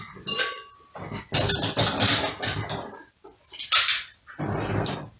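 Handling noise: a folded paper slip drawn from a glass jar is rustled open, with several light clinks and knocks against glass. The sounds come in irregular bursts, the sharpest at about a half, one and a half to two and a half and four seconds in.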